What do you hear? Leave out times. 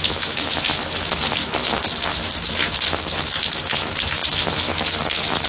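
Rain falling on wet streets.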